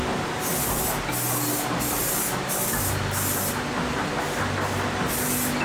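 Aerosol spray-paint can hissing in short, repeated bursts as base coat is sprayed onto a fender.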